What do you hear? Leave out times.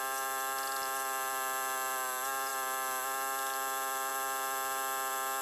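A steady buzzing drone.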